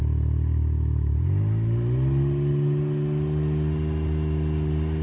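Can-Am Maverick X3's turbocharged three-cylinder engine breathing through an Evolution Powersports full exhaust. It idles, revs up about a second in to a steady higher speed, holds there, and drops back to idle at the very end.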